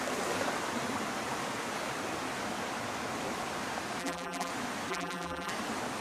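Shallow rocky stream flowing, a steady even rush of water.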